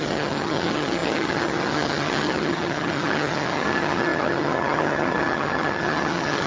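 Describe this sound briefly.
Steady jet-aircraft noise across an airport apron: a constant drone with a steady low hum and a steady high whine.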